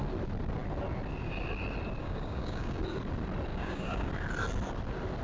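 Steady wind rush and road noise on the camera microphone of a motorcycle riding at speed, with the bike's engine running underneath.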